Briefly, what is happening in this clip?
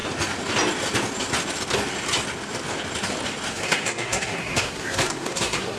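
Container wagons of a binliner freight train rolling past, their wheels clicking steadily over the rail joints.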